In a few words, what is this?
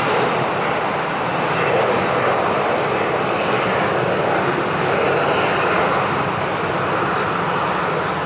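jet engine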